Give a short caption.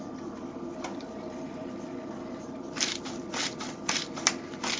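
Water boiling in a saucepan.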